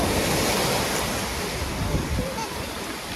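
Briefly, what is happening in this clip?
Rough-sea waves breaking and washing up a shell-and-pebble beach, a steady rush of surf.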